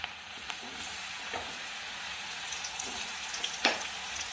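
Button mushrooms frying in very hot oil in a kadai: a steady sizzling hiss with scattered small crackles, and one sharp tap about four seconds in.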